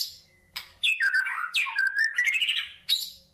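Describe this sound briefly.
Male white-rumped shama singing.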